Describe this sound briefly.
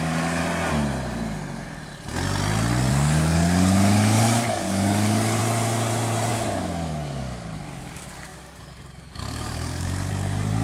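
Off-road 4x4 SUV engine revving up and falling back several times under heavy load as it climbs a steep, muddy, rutted slope, with noise over the engine that gets loudest when the revs peak.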